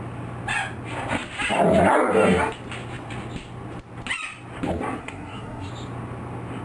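A large dog barking in a few separate bursts, the longest and loudest about one and a half seconds in.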